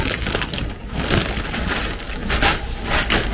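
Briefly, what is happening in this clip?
Dried horse feed and its bag being handled: continuous crinkling and rustling with scattered sharp knocks.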